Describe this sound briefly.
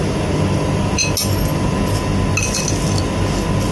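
Light clinks of kitchen utensils against dishes, scattered several times over a steady low hum.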